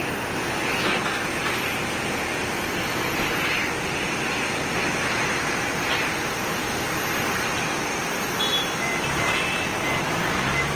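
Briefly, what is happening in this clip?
Jet airliner engines running at idle as a Boeing 737-800 taxis.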